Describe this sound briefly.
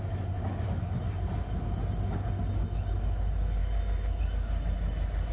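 Indian Railways WDP4D diesel locomotive passing close by.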